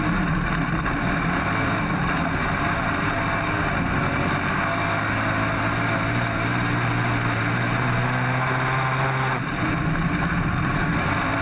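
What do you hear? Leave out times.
Dirt-track modified race car engine heard from inside the cockpit at racing speed, loud and constant. The engine note holds high.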